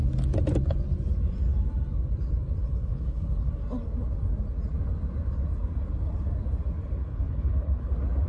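Steady low rumble of a car's engine and cabin, heard from inside the car, with a few sharp clicks about half a second in.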